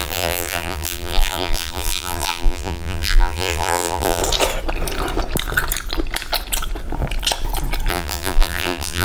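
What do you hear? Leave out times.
Close-miked chewing and biting of chewy beef tendon coated in chili oil: a continuous run of quick mouth clicks.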